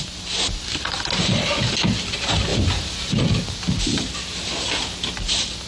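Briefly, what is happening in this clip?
Footsteps and scuffing on a wooden floor, with a string of irregular knocks and scrapes.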